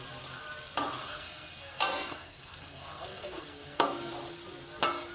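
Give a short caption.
Boiled noodles and vegetables being stir-fried in a metal kadai: a steady sizzle of frying, with six sharp clanks of a metal spatula striking and scraping the pan as the noodles are tossed, some leaving the pan ringing briefly.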